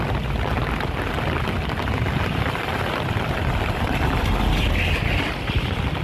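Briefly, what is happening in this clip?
Heavy rain and traffic on a wet city street: a steady hiss of rain and tyres on wet road.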